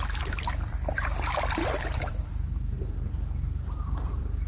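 Wading steps through shallow lake water, splashing for about the first two seconds, then only faint water sounds as the wader stops and reaches into the water. A low, steady hum runs underneath.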